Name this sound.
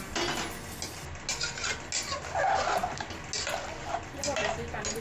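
stirring pot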